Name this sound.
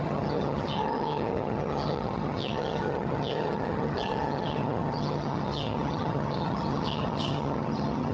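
bird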